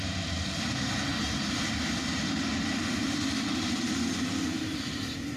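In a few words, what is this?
motocross bikes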